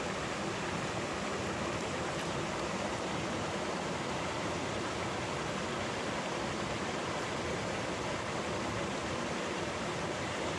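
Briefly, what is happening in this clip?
Shallow river water rushing steadily over rocks.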